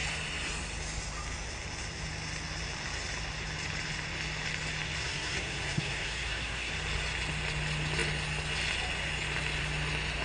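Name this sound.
rocket motor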